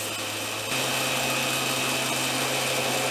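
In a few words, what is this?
bench sander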